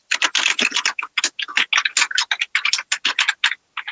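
Typing on a computer keyboard: a quick, irregular run of key clicks that starts just after the beginning and stops shortly before the end.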